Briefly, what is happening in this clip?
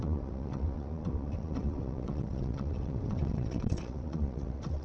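Road noise inside a moving car picked up by a dashcam: a steady low rumble of engine and tyres, with scattered light clicks throughout.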